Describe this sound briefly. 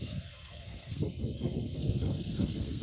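Water sloshing and splashing at the shoreline as a dog wades into shallow water.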